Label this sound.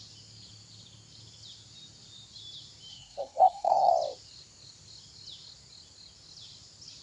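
dove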